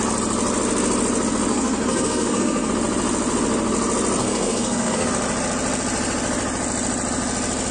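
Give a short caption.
BJR F 3800 compact tractor's two-cylinder Lombardini 5LD 825-2 diesel running steadily while it pulls a box scraper that levels a dirt track.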